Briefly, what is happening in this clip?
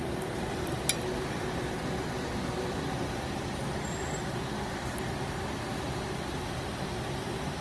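Steady background rumble and hiss.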